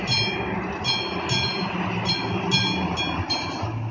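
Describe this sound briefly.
Level-crossing warning bell ringing in quick, irregular strokes while the barrier arms lower with a low motor hum.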